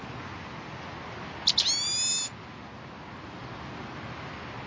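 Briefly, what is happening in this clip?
European goldfinch singing: bursts of twittering phrases and fast trills, broken by short pauses, over a steady background hiss.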